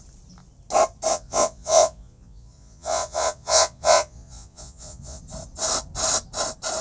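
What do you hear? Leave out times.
Aerosol carburetor cleaner sprayed in short bursts into a motorcycle engine crankcase, its pressure flushing out metal shavings. A couple of single hisses come first.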